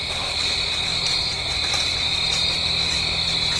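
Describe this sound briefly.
Crickets and other night insects chirping in a steady, high-pitched chorus, with a faint low steady hum underneath.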